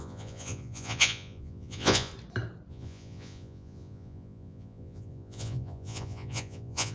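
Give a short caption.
Hands threading a locking nut and washer onto a faucet's threaded mounting shank.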